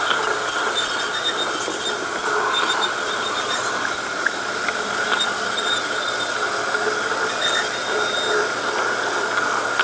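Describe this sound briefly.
LGB G-scale model streetcar running along garden railway track: a steady whir from its small electric motor and wheels on the rails, with a few light clicks.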